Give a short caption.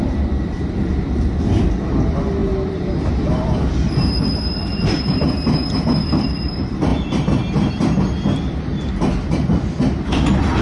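London Underground S-stock train heard from inside the carriage, running and slowing into a station: a steady rumble of wheels and running gear.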